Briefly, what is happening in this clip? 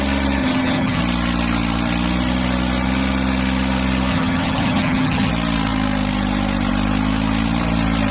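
New Holland 3630 tractor's diesel engine running hard, pulling a heavily loaded trolley.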